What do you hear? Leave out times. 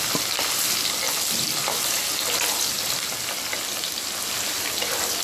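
Chopped onions sizzling in hot oil with whole spices in a frying pan, stirred with a wooden spatula that scrapes the pan now and then.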